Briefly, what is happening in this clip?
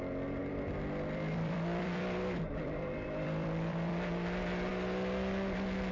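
Porsche 996 GT3 Cup race car's naturally aspirated flat-six at full race pace, heard from inside the cockpit.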